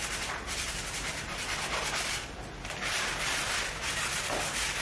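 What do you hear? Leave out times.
Hand-held sponge scrubbing a wet wooden parquet floor: a scratchy rubbing in repeated strokes with short pauses, and a few light knocks.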